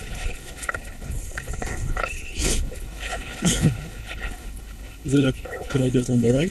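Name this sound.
wind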